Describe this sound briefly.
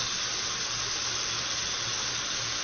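Bathroom sink tap running steadily.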